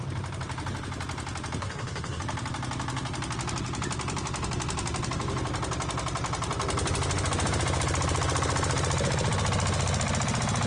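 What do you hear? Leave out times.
Small diesel engine of a paddy-field boat tractor running steadily under load while it tills flooded mud, with a fast, even knocking beat.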